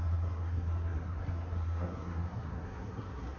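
Low steady vehicle rumble that eases off about two seconds in, with a faint reversing alarm giving a short beep about once a second.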